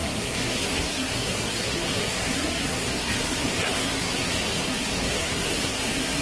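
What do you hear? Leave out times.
Old hydraulic excavator's diesel engine running steadily as the machine swings its boom and works the bucket, with a few short clanks.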